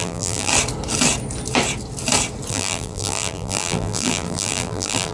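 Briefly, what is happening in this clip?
Kitchen knife chopping garlic on a cutting board.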